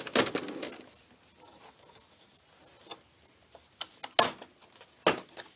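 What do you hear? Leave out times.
Irregular sharp plastic clicks and knocks as the front bezel of a Samsung LED TV is prised off its back casing and the set is handled.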